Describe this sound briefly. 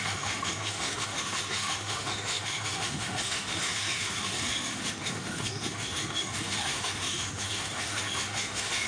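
Heavy diesel earthmoving machinery at work: an engine running steadily with a low hum under dense, continuous clattering and rattling, typical of steel crawler tracks and gravel.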